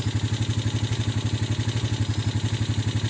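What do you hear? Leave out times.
Engine idling steadily: a low, even, rapidly pulsing hum.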